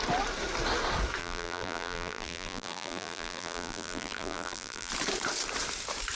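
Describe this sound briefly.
Mountain bike running down a dirt trail: a steady rush of tyre and wind noise on the camera microphone, broken by frequent knocks and rattles from the bike.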